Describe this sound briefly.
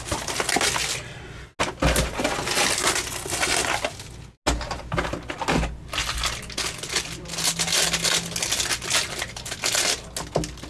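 2022 Select NFL hobby card packs and box wrapping being torn open and crinkled by hand, in irregular runs of crackling.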